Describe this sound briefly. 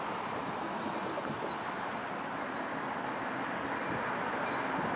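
Road traffic passing a railroad crossing, with wind on the microphone.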